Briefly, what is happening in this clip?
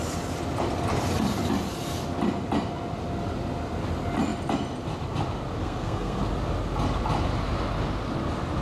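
Electric commuter train passing close by, its wheels clattering over rail joints in quick irregular clicks over a steady rumble and a faint steady whine.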